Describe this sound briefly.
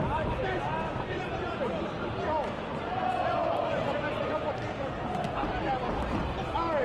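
Sports-hall hubbub of many voices calling out during a kickboxing bout.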